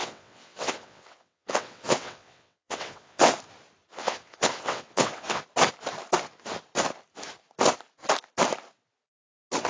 FX Footsteps Gravel01
walk, walking, step, footstep, steps, footsteps, foot, foley, shoe, feet